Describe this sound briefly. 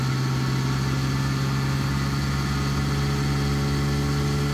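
1960 Johnson QD-21 10 hp two-cylinder two-stroke outboard running.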